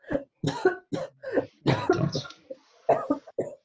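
A woman's coughing fit into a tissue: a rapid, irregular string of about seven or eight coughs, with a denser run in the middle.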